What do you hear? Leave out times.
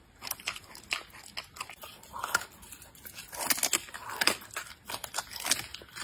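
Leopard cub chewing and biting raw meat.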